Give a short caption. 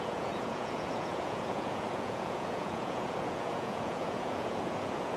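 Steady, even rushing noise that holds the same level throughout.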